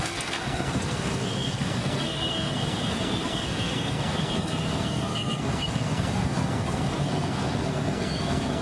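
Steady roadside street noise: engines running and traffic rumbling. A few sharp clicks sound right at the start.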